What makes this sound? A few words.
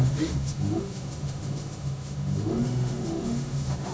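car engine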